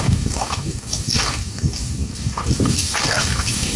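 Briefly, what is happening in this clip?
Hands sloshing and squelching through shallow muddy water in uneven splashy strokes while groping in the mud for fish.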